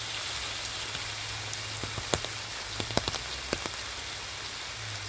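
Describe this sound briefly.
Steady rain pattering on an umbrella and wet pavement, with a few louder single drops striking now and then.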